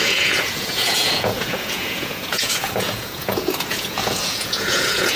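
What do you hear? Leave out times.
A child slurping noodles and chewing close up: a few short, hissy slurps with small mouth clicks between them.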